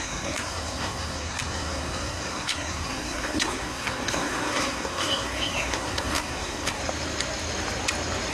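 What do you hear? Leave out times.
Steady high-pitched insect buzz of a forest.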